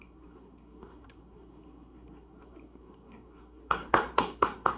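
Soft chewing with small mouth clicks, then about seven quick, loud hand claps near the end.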